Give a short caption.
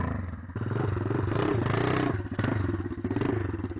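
Pit bike's small engine running close by, revved up and down as the bike rides up.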